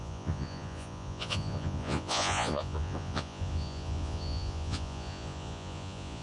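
Light rustles and taps in dry straw and grass, with one louder scratching rustle about two seconds in. A few faint, short, high peeps repeat a little past the middle.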